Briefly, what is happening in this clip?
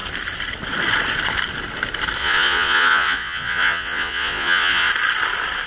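Skis scraping and hissing over packed, groomed snow on a downhill run, the sound swelling and fading with each turn.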